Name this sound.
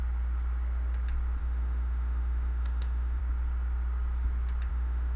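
computer mouse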